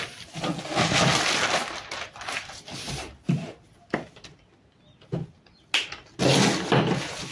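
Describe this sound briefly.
Brown pattern paper rustling and crackling in two long stretches as a piece is cut off and the sheets are handled, with a few light knocks on the table in between.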